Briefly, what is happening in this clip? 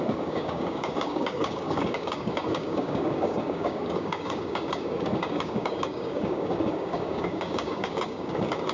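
Indian Railways sleeper-class passenger coaches rolling past at close range. Steel wheels give a steady rumble on the rails, with a continuous rapid clatter as they cross rail joints.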